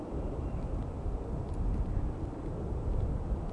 MSP Spotters Park - MSP 30L Operations from Spotters Park
Landings and takeoffs on Runway 30L at Minneapolis/St Paul International Airport recorded from the Spotters Park.
Recorded using Zoom H5
Hennepin County, Minnesota, United States, 16 February, 15:15